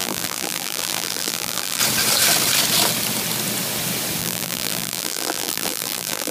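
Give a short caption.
Pet hedgehog rummaging through wood-shaving bedding: faint, irregular rustling and crackling of the shavings.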